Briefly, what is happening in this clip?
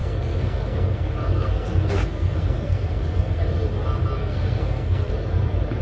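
Steady low hum of hospital room equipment.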